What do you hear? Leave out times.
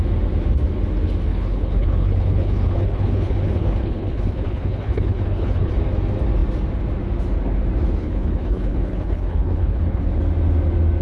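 Scania K230UB Euro 4 single-deck bus running along the road, heard inside its passenger cabin.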